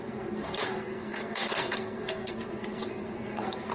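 A few sharp plastic clicks and knocks from a Nerf blaster being handled: one about a second in, a quick cluster shortly after, then fainter ones, over a steady low hum.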